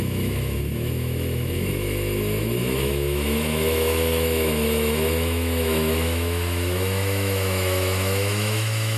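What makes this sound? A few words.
snowmobile engine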